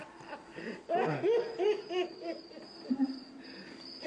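A person's voice in a quick run of short hooting syllables, falling in pitch, about a second in, over a steady high chirring of crickets.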